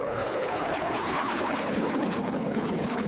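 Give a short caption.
Jet noise from a Saab JAS 39 Gripen's single Volvo RM12 turbofan as the fighter flies overhead in a display, a steady, even rumble.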